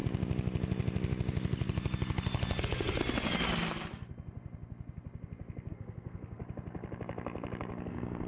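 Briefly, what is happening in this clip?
Bell UH-1 Huey helicopter's two-bladed main rotor beating with rapid blade slap over a turbine whine, growing louder as it approaches.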